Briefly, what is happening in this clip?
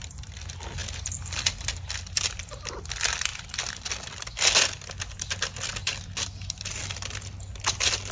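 Diamond-painting drill pen clicking and scraping in a plastic drill tray and tapping resin drills onto the canvas, with crinkling of the clear plastic cover film; irregular small clicks and rustles throughout.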